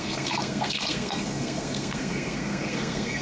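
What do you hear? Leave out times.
Water splashing and dripping in a plastic washtub as small hands slap and paddle in it.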